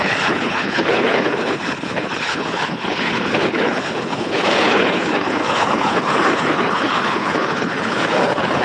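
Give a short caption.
Jet engines of a Boeing 737 airliner running steadily as it lines up on the runway and begins its take-off roll, with wind buffeting the microphone.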